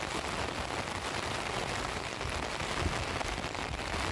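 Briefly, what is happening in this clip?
Heavy rain falling steadily, a dense, even hiss with no let-up.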